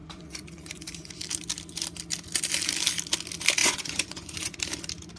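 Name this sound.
card pack wrapper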